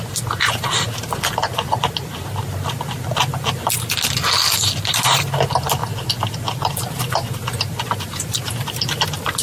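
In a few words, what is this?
eating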